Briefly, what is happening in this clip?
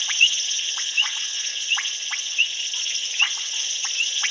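Night chorus of insects and frogs.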